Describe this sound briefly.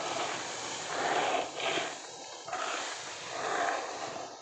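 Dry coffee cherries rustling and scraping as they are raked across the drying ground, a steady gritty hiss that swells a few times with the strokes.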